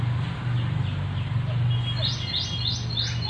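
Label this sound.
bird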